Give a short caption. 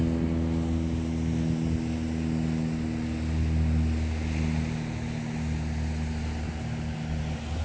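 An engine droning.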